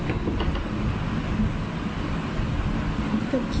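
A steady low rumble in the background, with a few faint knife taps on a wooden chopping board as green capsicum is cut.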